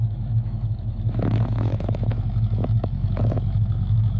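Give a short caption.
A 1968 Ford Mustang's 289 cubic inch V8 with a four-barrel carburettor running.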